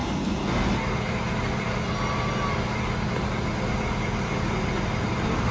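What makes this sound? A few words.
paper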